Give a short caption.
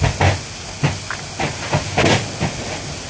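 Pencil making short strokes on paper: several brief scratches spaced unevenly.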